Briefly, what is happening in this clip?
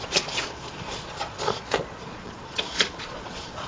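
Mastiff puppies suckling at their mother's teats: an irregular string of short, wet smacking clicks.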